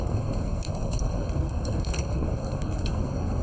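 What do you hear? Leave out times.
Wood fire crackling: irregular sharp pops and snaps over a steady low rush, with no rhythm to the pops.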